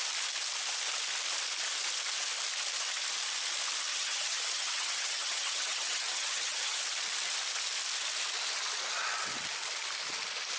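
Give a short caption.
Small mountain stream spilling over rock close by, a steady, even splashing hiss.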